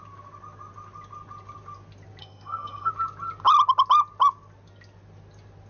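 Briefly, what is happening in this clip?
Zebra dove (perkutut) cooing.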